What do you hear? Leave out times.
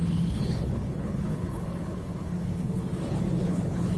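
Airliner flying high overhead.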